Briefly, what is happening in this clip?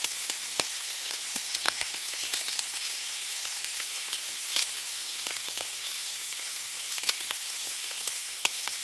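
Egg frying in a pan: a steady high sizzle with frequent small crackles and pops throughout.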